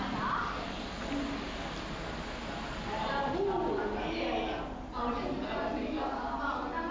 stuttgart, old castle, landesmuseum
inside the old castle museum - here an exhibition for kids
soundmap d - social ambiences and topographic field recordings
Stuttgart, Germany, 20 June 2010, ~15:00